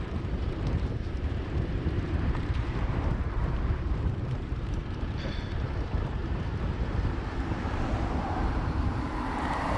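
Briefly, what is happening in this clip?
Steady wind rumble on the microphone of a camera riding along on a moving bicycle.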